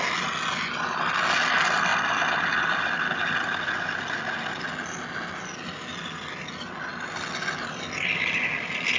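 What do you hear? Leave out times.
Jeweller's gas soldering torch burning: a steady rushing hiss with faint whistling tones, as the flame heats a sterling silver ring to flow hard solder.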